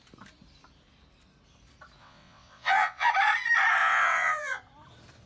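A rooster crows once, about two and a half seconds in. It gives a short opening note, then a long held call that ends in falling notes.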